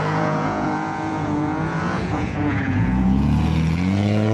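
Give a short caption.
Bosozoku-style modified car engines being revved hard as the cars pull away, the pitch climbing and falling in several sweeps.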